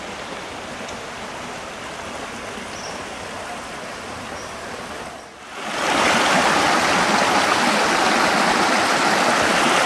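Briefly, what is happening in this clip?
Shallow stream running over rocks and stone ledges, a steady rush of water.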